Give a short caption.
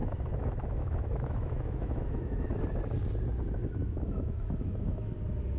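BMW C-Evolution electric scooter riding in traffic.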